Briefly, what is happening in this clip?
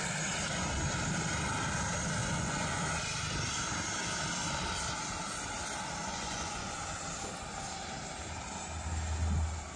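Twin-turbine Airbus H145-type helicopter running with rotors turning, a steady turbine whine over the rotor wash.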